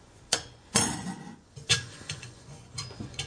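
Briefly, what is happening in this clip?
Vintage stainless steel coffee percolator being taken apart by hand: its lid, spreader cover and basket come off, giving scattered metal clinks, knocks and scrapes.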